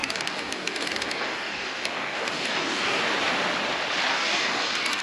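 Surf washing on the beach with wind on the microphone, steady throughout. Runs of fast, faint ticking come near the start and again near the end.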